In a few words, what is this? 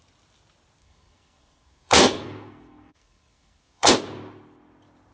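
pistol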